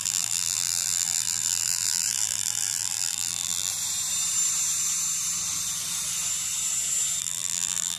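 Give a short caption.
Pickup truck's turbo-diesel engine idling with a deep, loud exhaust rumble.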